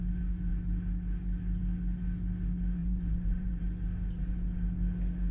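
Steady low hum with a faint, wavering high-pitched tone above it.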